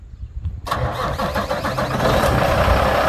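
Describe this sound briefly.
Diesel engine of a 2010 Kenworth T660 day cab truck tractor idling steadily.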